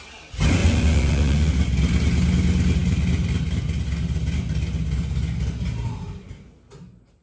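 Cammed LS V8 in a 1983 Chevy El Camino starts, catching about half a second in, and runs loudly through cheap aftermarket mufflers for about six seconds. It then fades out and dies: the engine has run out of gas.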